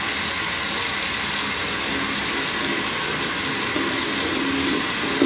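Bathroom washbasin tap left running, a thin stream splashing steadily into the basin as a child washes his hands.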